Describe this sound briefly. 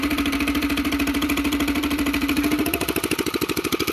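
Small single-cylinder go-kart engine idling, its exhaust firing into a rusty old muffler held up to the pipe, which adds a strong steady hum.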